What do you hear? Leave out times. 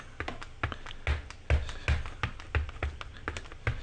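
Acrylic stamp block with a clear stamp tapped onto an ink pad and pressed onto paper: a string of irregular light taps and clicks.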